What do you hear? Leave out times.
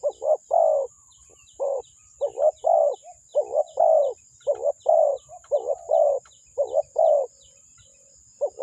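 Spotted dove cooing: short, low, hollow notes in repeated groups of two to four, separated by brief pauses.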